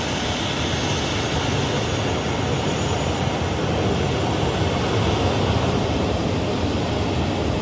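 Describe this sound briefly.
Boeing 737 airliner's jet engines running at taxi power.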